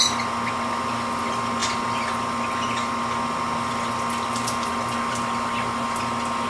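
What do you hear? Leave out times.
Pet canary bathing in a steel water dish: a few short splashes and scattered brief high chirps, over a steady hum with a whine in it.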